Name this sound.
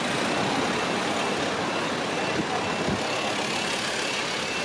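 level crossing alarm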